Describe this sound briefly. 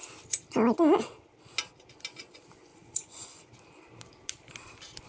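Small metal hardware clinking and tapping as a bolt, spacer and clamp band are handled and fitted by hand.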